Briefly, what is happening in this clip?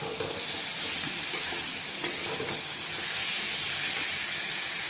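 Potatoes, onions and masala frying in oil in a metal kadhai, sizzling steadily, while a flat steel spatula stirs freshly added chopped tomatoes into them with occasional light scrapes against the pan.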